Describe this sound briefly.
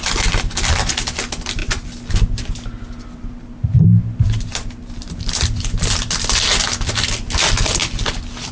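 Foil wrappers of Panini Contenders basketball card packs being torn open and crinkled by hand, in irregular crackling spurts.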